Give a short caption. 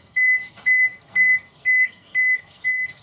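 Toshiba AW-A750ST top-load washing machine sounding its error alarm.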